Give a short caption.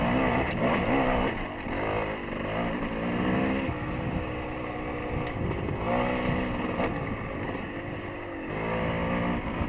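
Dirt bike engine running under a rider on a trail, repeatedly revving up and easing off, with a few sharp knocks along the way.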